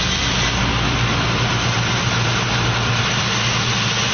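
Truck engine running with a steady low hum and road noise, heard from inside the cab of the moving truck.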